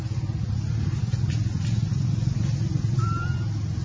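Steady low rumble, with a short faint high chirp about three seconds in.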